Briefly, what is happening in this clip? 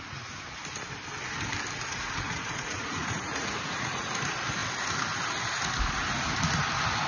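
A model Odakyu Romancecar 50000 VSE train running on model railway track: a light, rapid clicking and rattling of its small wheels on the rails.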